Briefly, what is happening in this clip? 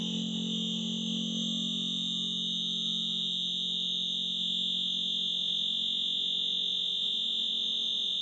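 A loud, steady, high-pitched alarm-like tone, held without a break or change in pitch.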